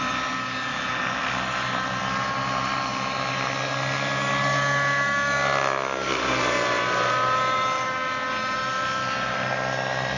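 Raptor 90 nitro RC helicopter's two-stroke glow engine and rotor running in aerobatic flight, a steady whine whose pitch sweeps down sharply about halfway through and climbs back a second later.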